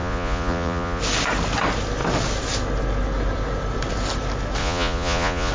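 Hands rummaging through hand tools on a cluttered workbench in search of a tape measure: three sharp knocks of tools clattering together about a second and a half to two seconds in, with light rustling around them.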